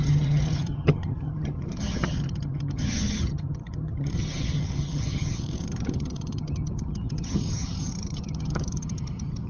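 Spinning reel being cranked to retrieve line, a steady mechanical whir from its gears with scattered clicks and one sharp click about a second in.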